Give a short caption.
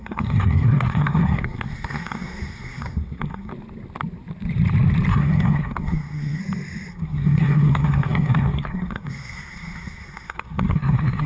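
Scuba diver's breathing heard underwater through a sealed camera housing.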